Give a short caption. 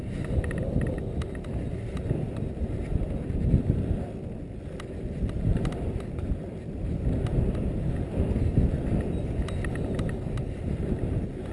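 24-inch UMF Hardy Steel 2 bike ridden around an asphalt pumptrack: a low rumble of tyres rolling on asphalt mixed with wind buffeting the microphone, swelling and easing, with scattered sharp clicks.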